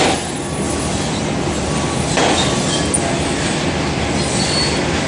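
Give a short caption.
Airport baggage conveyor belt running with a steady mechanical drone.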